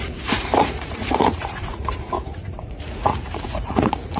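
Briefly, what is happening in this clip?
Two dogs, a Rottweiler and a Doberman, gnawing on a shared wooden stick: scattered crunches and clicks of teeth on wood.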